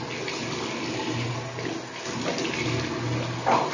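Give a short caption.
Water running from a bathroom tap into a sink while the mouth is rinsed after tooth-brushing.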